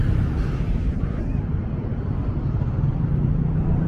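Street traffic: motor vehicle engines running close by in a steady stream of noise, with a low engine hum growing stronger near the end.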